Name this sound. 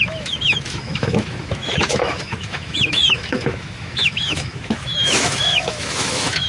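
chicken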